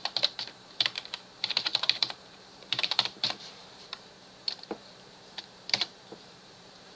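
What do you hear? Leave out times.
Typing on a computer keyboard. A few single key presses come first.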